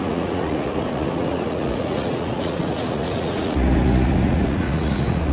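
Rushing river rapids over boulders, a steady noise. About three seconds in, a low engine rumble joins in, from the excavator working beside the river.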